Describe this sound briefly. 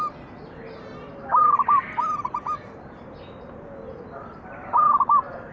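Zebra dove (perkutut) singing.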